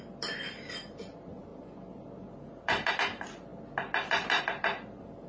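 Metal spoon and knife clinking together, in two quick runs of sharp taps about three and four seconds in, while chocolate is worked off the spoon.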